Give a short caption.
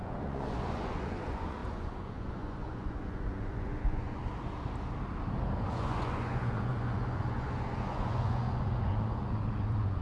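Heavy diesel engine of a Kenworth T880 tri-drive slinger truck running.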